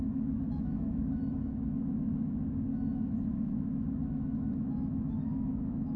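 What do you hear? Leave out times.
Car driving along a road, heard from inside the cabin.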